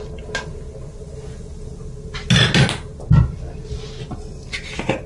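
A few clinks and knocks of kitchen utensils and dishes being handled, the sharpest a single knock about three seconds in.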